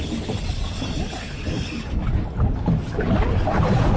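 Wind buffeting the microphone on a boat in choppy water, with water washing and splashing around the hull; it grows louder near the end.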